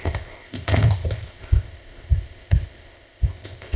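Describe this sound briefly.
Computer keyboard typing.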